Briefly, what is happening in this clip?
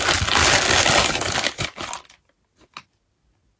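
Clear plastic packaging bag crinkling as a plastic figure's body is pulled out of it: a short rustle.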